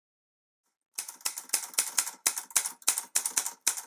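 Typewriter keys clacking in a quick, even rhythm of about four strikes a second, starting about a second in.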